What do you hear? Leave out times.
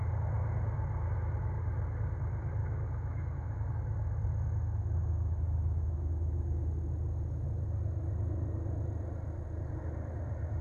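Passenger train passing: a steady low rumble.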